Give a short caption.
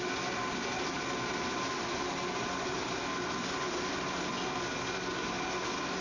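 Cryogenic helium refrigerator machinery running: a loud, steady mechanical din with several steady hums and whines layered over it.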